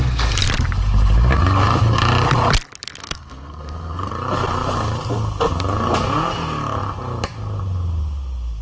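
Subaru's engine revving under load on a rough offroad track, with clattering and scraping knocks from the vehicle. The sound breaks off abruptly about two and a half seconds in, then the engine picks up again, its revs rising and falling, with a few sharp knocks.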